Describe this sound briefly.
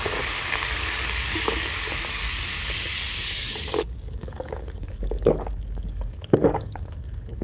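A can of carbonated soda is opened with a couple of sharp clicks.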